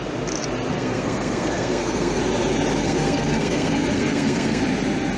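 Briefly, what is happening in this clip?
PKP Cargo ST44 diesel locomotive running light engine past.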